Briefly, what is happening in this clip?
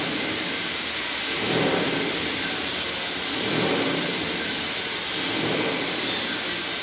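Stick (shielded metal arc) welding on steel plate: the coated electrode's arc burning steadily as a bead is laid.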